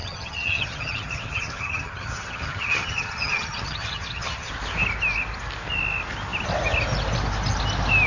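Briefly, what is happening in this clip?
Small birds singing: short chirps repeated throughout.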